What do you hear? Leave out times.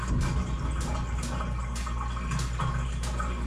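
Bathtub drain slowly taking down standing dirty water after plunging: faint irregular drips and small gurgling clicks over a steady low hum, the sign of a clog only partly cleared.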